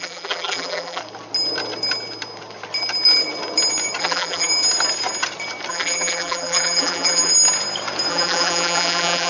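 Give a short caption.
Bells on a team of yoked oxen ring in short irregular jingles over the clatter of a wooden-wheeled ox cart.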